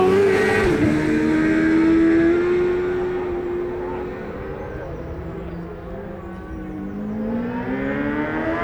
Jacksons Ln, Scarborough, UK - olivers mount road racing 2021 ...
bob smith spring cup ... F2 sidecars practice ... luhd pm-01 mics to zoom h5 ...